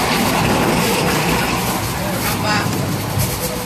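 Wind buffeting the microphone, a steady low rumble, with faint voices in the background.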